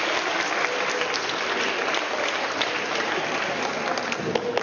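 Audience applauding: a dense patter of hand claps that slowly thins and tails off toward the end.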